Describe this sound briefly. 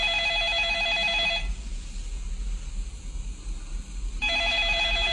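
A telephone ringing.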